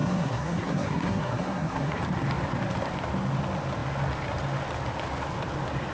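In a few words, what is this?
model train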